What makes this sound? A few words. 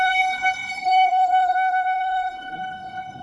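train horn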